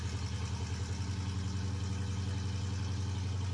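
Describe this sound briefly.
Olds 350 V8 in a 1968 Oldsmobile Cutlass running just after a cold start, exhaust through long-tube headers and 2.5-inch Pypes Street Pro mufflers. It has a loud, steady, pulsing idle.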